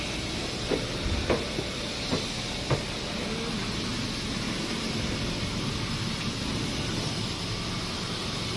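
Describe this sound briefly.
Steady hiss and hum of an injection molding machine running.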